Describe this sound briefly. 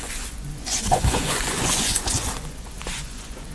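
Hands rustling through skeins of yarn and a burlap bag, setting the skeins down on a wooden table.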